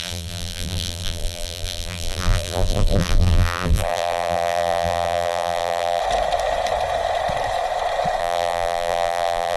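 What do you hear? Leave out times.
Underwater sound picked up by a diver's camera: water sloshing and gurgling.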